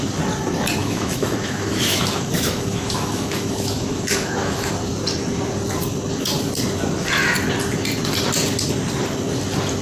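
Eating by hand: irregular soft clicks and wet smacks of fingers mixing rice and curry on banana leaves, with chewing and lip smacks, over a faint steady hum.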